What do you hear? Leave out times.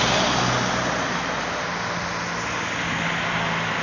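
Road traffic passing.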